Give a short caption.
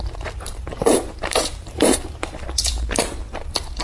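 Close-miked eating of thick Xinjiang-style fried rice noodles: a string of wet slurps and chewing smacks at irregular intervals, over a low steady hum.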